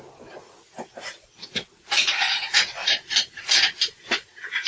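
Irregular clicks, knocks and short clatters of tools and metal being handled at a workbench, loudest around two seconds in.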